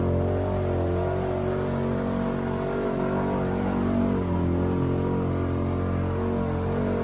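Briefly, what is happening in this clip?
Kawasaki Teryx side-by-side's engine pulling hard under steady throttle as it pushes through deep water, with the rush and splash of the wake against the body.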